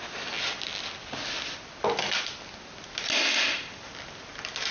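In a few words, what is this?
staple gun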